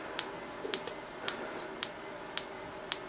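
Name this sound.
flash tube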